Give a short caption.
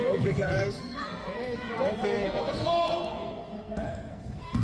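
Youth basketball game in a gym: a basketball being dribbled and bounced on the hardwood floor, with players and coaches shouting, all echoing in the hall.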